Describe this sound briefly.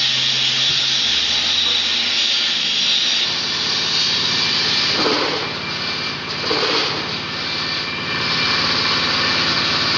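Single-cylinder horizontal diesel engine running steadily, belt-driving a paving-block press, in a loud continuous mechanical din.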